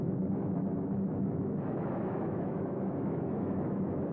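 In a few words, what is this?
aircraft engine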